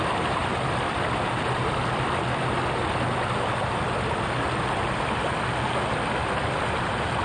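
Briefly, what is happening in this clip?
Creek water running steadily over a shallow rocky bed, an even rushing babble.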